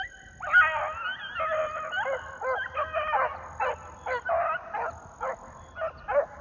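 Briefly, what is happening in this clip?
A pack of beagles baying on a rabbit's trail, several hounds voicing over one another.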